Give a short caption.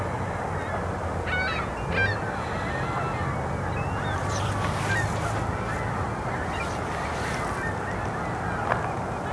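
A flock of geese honking and calling continuously, many overlapping calls at once.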